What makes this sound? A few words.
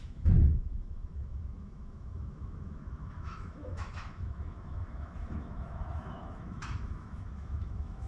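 door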